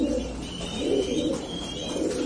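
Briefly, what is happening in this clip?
Pigeons cooing in repeated low, warbling phrases, over a steady run of high, thin squeaks from squabs begging as they are fed.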